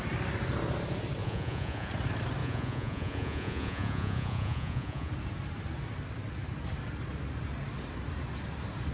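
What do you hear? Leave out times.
Street traffic of cars and motorcycles going by, a continuous low engine noise, with people's voices in the background.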